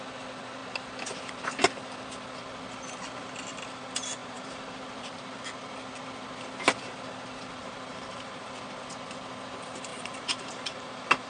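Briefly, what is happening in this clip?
Small screwdriver and screws working on a circuit board: scattered light metallic clicks and taps, a few sharper ones.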